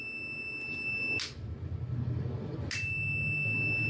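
Fluke 179 multimeter's continuity beeper sounding a steady high beep twice, each about a second and a half long, as a power switch is clicked on and off. Each beep means the switch's contacts are closing and conducting. A sharp switch click marks each start and stop of the beep.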